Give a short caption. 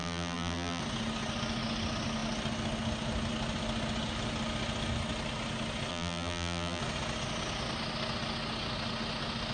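Detroit DD13 inline-six diesel of a Western Star 4700SB dump truck idling steadily, heard up close at the open engine bay.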